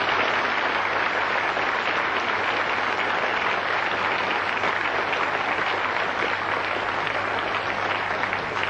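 Audience applauding: dense, steady clapping that starts abruptly and thins slightly near the end.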